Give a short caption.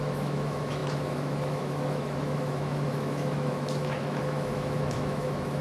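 A Russian electric multiple unit standing at a platform, its onboard machinery humming steadily.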